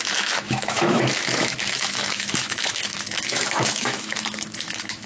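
Crinkling and rustling of toy blind-pack packaging being opened by hand: a small cardboard box pulled open, then the yellow plastic wrapper inside crumpled and torn, with many small irregular crackles.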